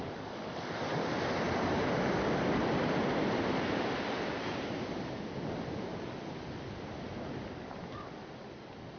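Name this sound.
ocean waves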